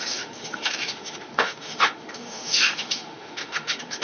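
Rattan reed lashing and the woven basket being handled: irregular small clicks and creaks with short rubbing swishes of the reed against the rim, one longer rub about halfway through.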